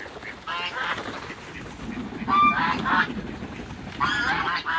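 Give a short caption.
Toulouse geese honking over one another in a flock, many short repeated calls.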